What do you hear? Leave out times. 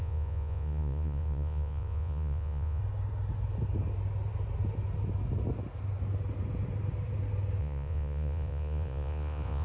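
Toyota MR2 turbo's gen 4 3S-GTE turbocharged four-cylinder idling steadily through an aftermarket cat-back exhaust, a loud, even low hum.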